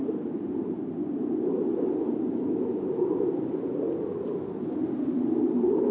Sound effects > Natural elements and explosions
Gusts on overhead power lines.
lines, line, wire, gale, power, blowing, field-recording, overhead, gusts, howling, gust, wind, storm, windy